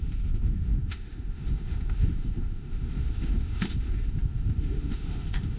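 Wind buffeting the microphone in a steady low rumble, with a few sharp clicks about a second and a half and three and a half seconds in.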